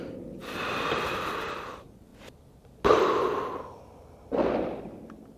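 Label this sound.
rifle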